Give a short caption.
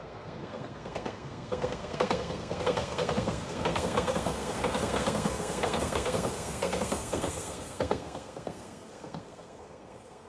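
Five-car JR Shikoku 8000 series limited express electric train passing, its wheels clicking over the rail joints.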